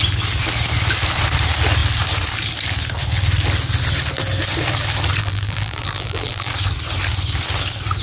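Disposable plastic gloves crinkling as hands pick up and wrap leaves and food, with scattered small crackles and crunches, over a low steady hum.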